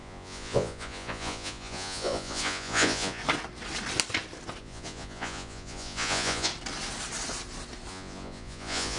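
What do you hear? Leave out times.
Fingers rubbing, pressing and scraping modelling clay onto a wire sculpture armature: irregular strokes of scraping and rustling, some louder than others, with brief pauses between them.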